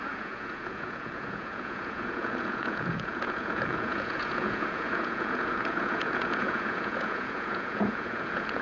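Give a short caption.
Steady rain falling and pattering.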